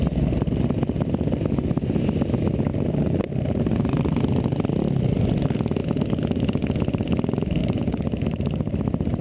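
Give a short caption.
Dirt bike's engine running at low revs, close up from a camera mounted on the bike, as it is ridden slowly over a dirt track.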